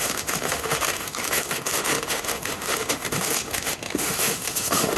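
Plastic packaging bags crinkling and rustling in a dense run of irregular crackles as they are handled and pressed into a cardboard shipping box.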